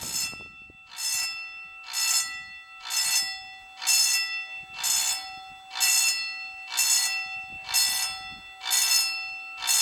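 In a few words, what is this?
level crossing bell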